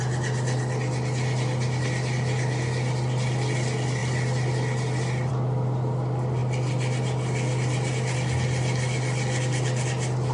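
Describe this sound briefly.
Toothbrush scrubbing teeth in quick back-and-forth rasping strokes, over a steady low hum.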